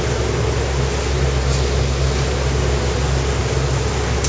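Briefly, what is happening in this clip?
Boat engine running with a steady low drone, heard on deck, under a constant rush of wind and water.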